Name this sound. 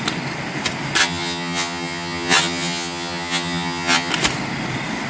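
knocking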